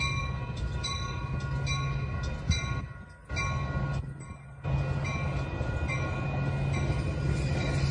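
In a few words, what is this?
crossing bell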